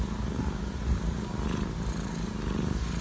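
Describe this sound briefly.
Young orange tabby cat purring steadily and close up while it is scratched under the chin and cheek.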